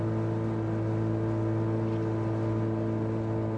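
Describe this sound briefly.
Boat motor accelerating as the boat gets under way.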